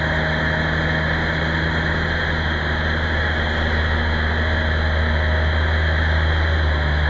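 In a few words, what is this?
engine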